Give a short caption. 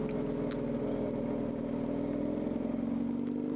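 Motorcycle engine pulling steadily under acceleration, its pitch rising slowly and evenly as the bike gathers speed.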